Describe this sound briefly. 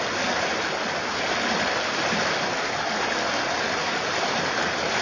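Shallow stream babbling over a riffle: a steady, even rush of flowing water.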